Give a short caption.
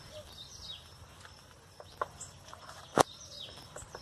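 Woodpecker hammering with its bill: single hard knocks at uneven intervals.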